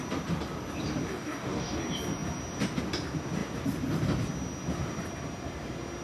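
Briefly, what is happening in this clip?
Cleveland RTA Blue Line Breda light-rail car running along the track, heard from inside: a steady rumble of wheels on rail.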